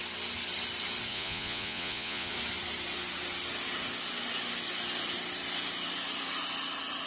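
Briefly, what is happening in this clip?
Pressure washer running: a steady motor hum under the loud hiss of the water jet.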